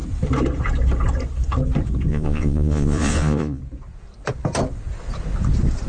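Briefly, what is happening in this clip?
Wind buffeting the camera microphone aboard a small aluminium boat, with scattered small knocks.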